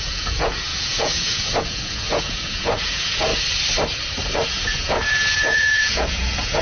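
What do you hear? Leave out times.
1897 Baldwin narrow-gauge steam locomotive working a train past, its exhaust chuffing in an even beat with steady steam hiss.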